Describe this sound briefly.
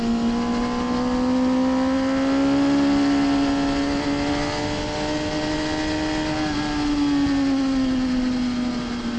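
Sport motorcycle engine heard from an onboard camera at track speed, its pitch rising and falling slowly several times as the throttle is worked through a run of corners, over a steady rush of wind.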